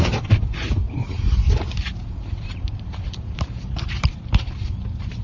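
Handling and movement noises of a person getting out of a car's footwell and walking round to the engine bay: scattered knocks, scuffs and footsteps, opening with a short falling grunt.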